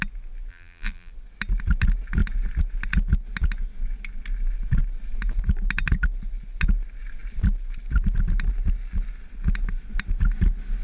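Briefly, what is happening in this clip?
Mountain bike rattling and clattering down a rough dirt downhill trail: a dense, irregular stream of knocks and rattles as it runs over bumps, with a steady low rumble of wind on the camera's microphone.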